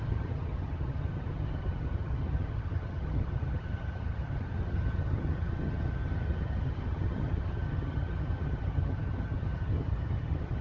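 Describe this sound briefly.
Wind rushing over the microphone of a paraglider in flight, a steady loud rumble. A faint high tone holds throughout, wavering slightly in pitch and breaking off briefly now and then.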